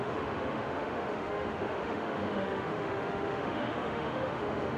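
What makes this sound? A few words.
ambient noise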